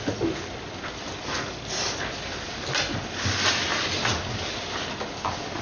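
Papers rustling and small knocks on a meeting table, with one sharp click about two and a half seconds in.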